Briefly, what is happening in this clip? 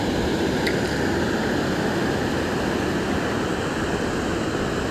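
Steady rush of water pouring over a low weir dam.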